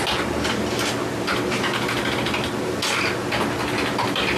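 Typing on a computer keyboard: irregular key clicks in short runs, with a pause of about a second and a half in the middle.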